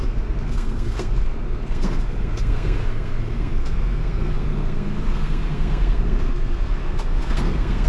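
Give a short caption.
Cab noise of an old refuse collection lorry on the move: a steady low engine rumble, with scattered clicks and rattles from the cab.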